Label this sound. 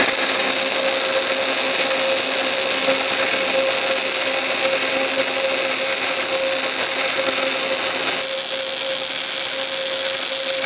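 welding arc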